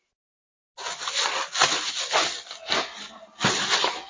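Plastic packaging wrap rustling and crinkling as it is pulled and handled out of a cardboard box, starting about a second in after silence.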